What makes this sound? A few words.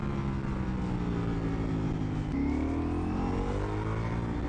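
motorcycle engine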